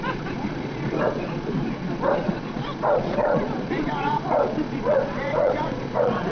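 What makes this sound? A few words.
dog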